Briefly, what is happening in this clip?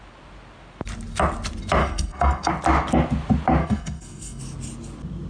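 Large kitchen knife chopping grilled mushrooms, roasted tomatoes and parsley on a wooden end-grain cutting board.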